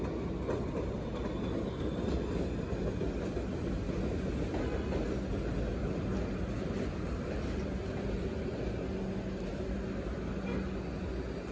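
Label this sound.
subway train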